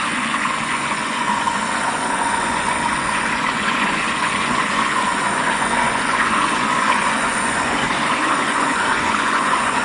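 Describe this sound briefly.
Stick blender running steadily in liquid hot-process soap batter in a slow cooker crock, blending an emulsion that has not yet reached trace.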